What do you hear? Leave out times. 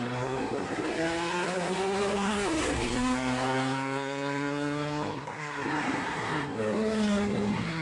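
A car's engine accelerating hard.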